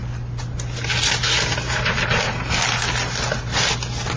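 Lined notebook paper being flipped and handled close to the microphone: a run of crisp paper rustles and crackles lasting about three and a half seconds.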